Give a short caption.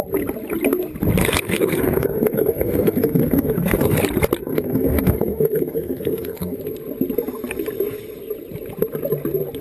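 Muffled underwater rumble and gurgling, as heard through a camera's waterproof housing, with repeated louder surges of scuba exhaust bubbles.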